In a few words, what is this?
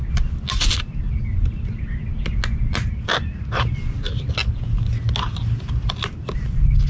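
drink can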